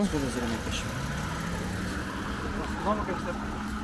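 Steady low rumble of a motor vehicle, with a faint hum that rises slightly in pitch over the first couple of seconds. A short 'hmm?' at the start and a brief voice about three seconds in.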